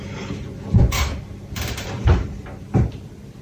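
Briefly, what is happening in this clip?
Kitchen handling noises: about eight irregular knocks and thuds, like doors, trays or utensils being moved.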